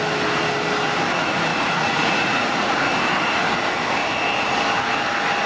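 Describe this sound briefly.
Jet engines of Airbus A320-family airliners at taxi power: a steady whine of several held tones over a hiss.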